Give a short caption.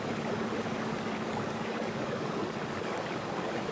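Steady running water of a rocky mountain stream and small waterfall, with rain falling on the pool.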